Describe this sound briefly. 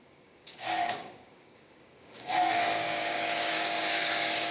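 Pressure washer spray gun fired in short bursts: each trigger pull gives a hiss of spraying water with a steady humming tone from the pump. There are five quick bursts.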